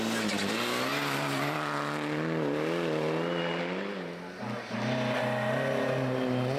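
Two rally cars sliding past one after the other on a snow stage, engines at high revs. First a Mitsubishi Lancer Evolution, its engine note rising and falling as the throttle is worked through the slide; then, after a break about four and a half seconds in, an old two-door Volvo saloon at steadier high revs.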